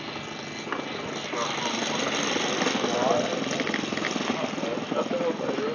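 Radio-controlled P-51 Mustang model's O.S. 95 engine running as the plane comes in to land, growing louder about halfway through as it nears.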